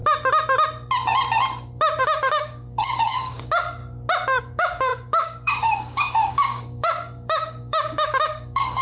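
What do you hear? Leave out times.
Rubber chicken squeeze toy squawking again and again in quick short honks, mixed with the talking dancing cactus toy repeating the squawks back.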